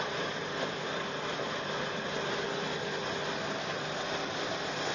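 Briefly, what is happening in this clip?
A Packer 750 horizontal grinder running steadily while grinding wood, its engine and mill making a loud, even mechanical noise with a steady hum, as chips are thrown off the discharge conveyor.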